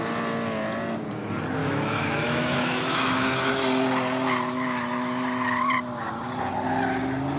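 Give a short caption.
Drift cars sliding through corners: engines revving up and down over and over, with tyres squealing and skidding as the cars go sideways.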